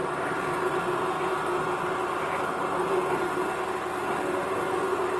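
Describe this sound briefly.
16 mm film projector running: a steady mechanical whir with a constant hum.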